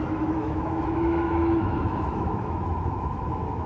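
Wind on a high open terrace, whistling through a wire-mesh safety fence: two steady whistling tones, the lower one rising slightly and stopping about two seconds in, over a low rumble of wind on the microphone.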